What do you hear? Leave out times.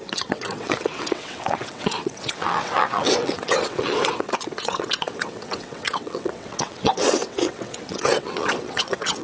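Close-miked wet chewing, biting and lip-smacking on a braised beef knuckle with tendon: a dense, irregular run of clicks and smacks.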